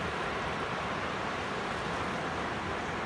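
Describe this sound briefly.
Sea surf breaking and washing up a sandy beach.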